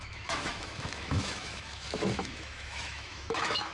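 Plastic shopping bag rustling as it is pulled open in a wheelie bin, with a few sharp knocks and clinks from the rubbish inside it.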